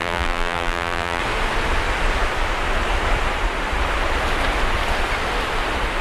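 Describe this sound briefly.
Steady, loud wind on the microphone mixed with breaking surf, with a constant low rumble of wind buffeting.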